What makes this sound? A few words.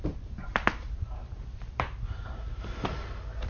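computer clicks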